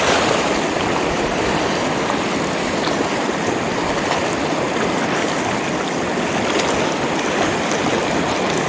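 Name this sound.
ocean waves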